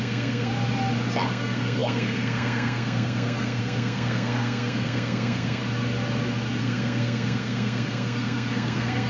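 A steady low hum from something running in the room, like a fan or appliance, unchanging throughout, with a few quiet words near the start.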